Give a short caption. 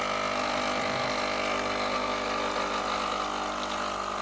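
Sunbeam Compact Barista espresso machine's pump running a shot of water through the group head to prime the machine, a steady buzzing hum that holds level throughout.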